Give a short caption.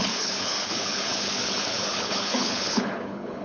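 Cigarette smoking machine for an inhalation-test rig, hissing in long puffs of air over a steady low hum.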